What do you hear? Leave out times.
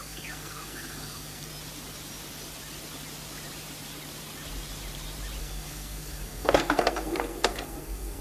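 Small forest bird calling.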